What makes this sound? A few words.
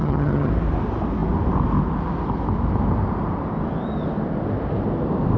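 traffic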